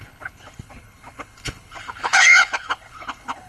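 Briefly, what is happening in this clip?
Chickens in a pen: quick runs of clucks go on and off, with a few short, sharp rising calls.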